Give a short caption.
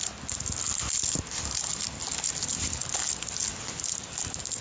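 Plastic shrink wrap on a Blu-ray case being picked at, torn open and crinkled by fingers, in irregular crackles and scratchy clicks.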